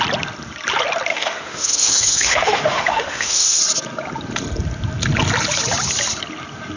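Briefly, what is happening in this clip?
Water sloshing and splashing around an angler's legs as he wades in a shallow river, coming in uneven bursts.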